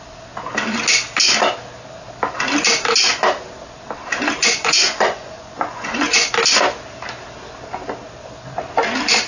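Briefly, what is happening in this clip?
Hard plastic parts of a Toshiba VC-8300 canister vacuum cleaner being handled and fitted together: clicks and knocks.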